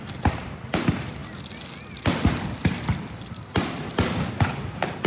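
Aerial fireworks going off in quick, uneven succession: about a dozen sharp bangs, each trailing a brief echo.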